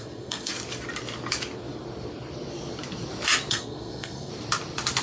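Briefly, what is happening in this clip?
Sharp clicks and clacks of an airsoft M1911 compact replica pistol being handled during a reload. A few light clicks come first.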